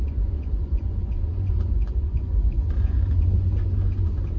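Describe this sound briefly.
Low, steady rumble of a car driving slowly in congested traffic, heard from inside the cabin: engine and road noise that swells and eases as the car moves off and slows.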